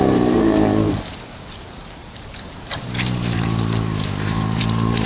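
A large animal calling: two long, low, drawn-out calls, the first ending shortly after the start and the second starting about three seconds in, each held at a steady pitch for about two seconds.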